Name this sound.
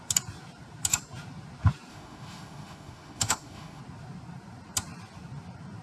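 computer mouse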